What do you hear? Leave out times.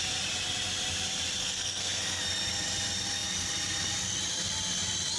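Electric motors and contra-rotating rotors of a small radio-controlled coaxial model aircraft whining in flight.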